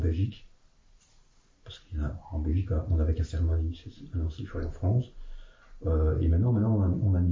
Court-St.-Étienne, Belgique - Papaloup
Interview of "Papaloup", a drawer for very young children (1-3 years). He explains why he began to draw and why he went to be baby keeper.